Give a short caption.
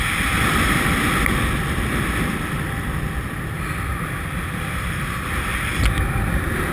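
Wind noise from airflow rushing over a helmet-mounted action camera in paraglider flight.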